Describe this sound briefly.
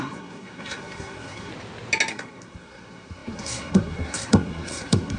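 Metal clinks and taps of hand tools working on an opened rear differential housing.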